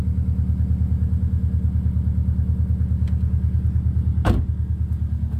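Subaru Impreza WRX STI's turbocharged flat-four engine idling steadily with an even pulse. A car door is slammed shut about four and a half seconds in.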